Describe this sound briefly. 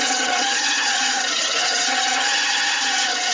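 A rotary texturing cutter on a wood lathe, held against spinning end grain and making a loud, steady rasping buzz. A whine in it wavers up and down in pitch as the tool is swept back and forth.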